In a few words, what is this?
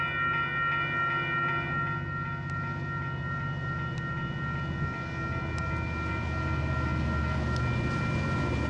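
crossing bell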